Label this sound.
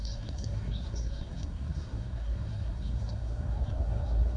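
bird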